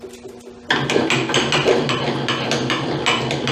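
A quick, fairly even run of light metallic clicks from the milling machine being worked by hand, about five a second, starting about half a second in over a low hum.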